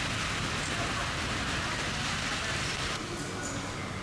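Steady outdoor hiss, like wind or moving air, with a faint murmur of distant voices beneath it. It cuts off abruptly about three seconds in to a quieter indoor background.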